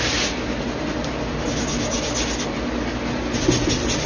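Light scratching and rubbing on Gunpla plastic kit parts being worked by hand, in three short spells: one at the start, one in the middle and one near the end.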